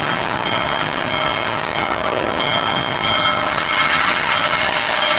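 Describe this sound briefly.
Union Pacific Big Boy No. 4014 steam locomotive approaching with a steady rumble and hiss.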